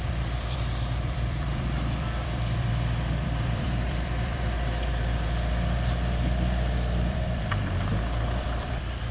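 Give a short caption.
Komatsu D31P crawler bulldozer's diesel engine running steadily while it works soil, its pitch shifting a couple of times.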